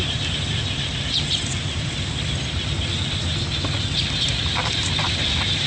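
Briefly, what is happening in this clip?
Outdoor field ambience: a steady high-pitched drone over a low rumble.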